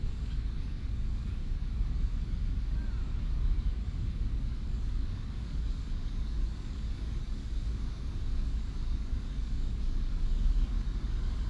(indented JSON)
{
  "title": "煉油廠南門綠地, Taoyuan Dist. - Next to the refinery",
  "date": "2017-07-27 07:01:00",
  "description": "Next to the refinery, traffic sound, birds sound, dog",
  "latitude": "25.03",
  "longitude": "121.31",
  "altitude": "87",
  "timezone": "Asia/Taipei"
}